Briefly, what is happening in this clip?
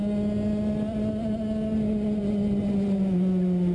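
Racing kart engine heard from the onboard camera.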